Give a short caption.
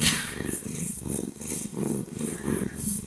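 Domestic cat purring faintly and steadily, in a continuous pulsing rumble, while being scratched and petted on the head.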